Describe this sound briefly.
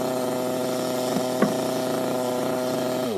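Gasoline chainsaw finishing a cut through a thick ginkgo log.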